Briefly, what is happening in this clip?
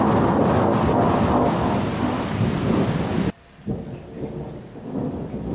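Thunder rumbling and rolling loudly over a steady hiss of heavy rain.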